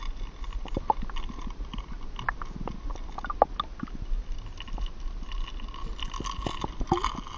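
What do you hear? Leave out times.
Muffled underwater sound picked up through a GoPro's waterproof housing: faint crackling and small clicks with a faint steady hum.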